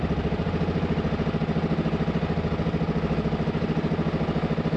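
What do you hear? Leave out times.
Engine of a small outrigger fishing boat running steadily under way, a constant loud drone.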